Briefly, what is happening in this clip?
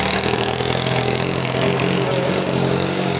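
A classic car's engine running steadily as the car pulls away, growing slightly quieter as it moves off.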